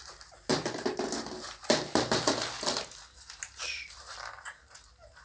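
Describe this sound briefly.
Newborn pit bull puppies nursing from their mother, giving small squeaks and whimpers over soft clicks and rustles.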